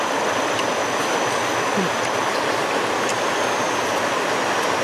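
Stream water rushing steadily over rocks in a small cascade.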